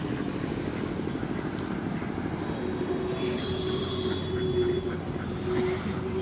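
A steady low drone from a running motor, with a steadier mid-pitched hum joining about two and a half seconds in.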